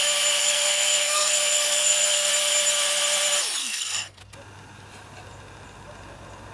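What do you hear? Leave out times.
Angle grinder fitted with a carving disc running steadily and cutting facets into a wooden bowl: a constant high motor whine with a gritty cutting sound.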